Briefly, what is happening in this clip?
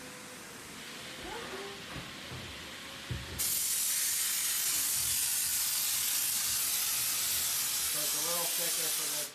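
Pneumatic spray gun spraying adhesive.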